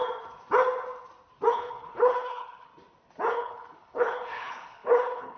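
Sable-and-white collie-type dog barking repeatedly while running an agility course, about seven sharp barks at an uneven pace.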